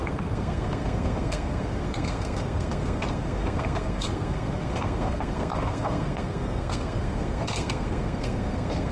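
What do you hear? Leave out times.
Irregular small clicks, taps and scrapes of a screwdriver and plastic parts working against the aluminium case and circuit board of a Behringer Ultragain MIC2200 preamp as it is taken apart, with a few sharper clicks.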